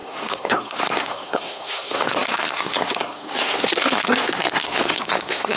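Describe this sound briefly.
Korean pine branches and needles rustling and crackling as a long harvesting pole is pushed up through the tree's crown, with needles brushing close to the microphone.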